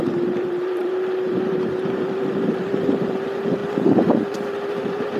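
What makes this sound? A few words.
electric scooter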